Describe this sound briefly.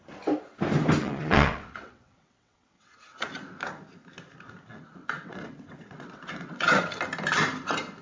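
Handling noise.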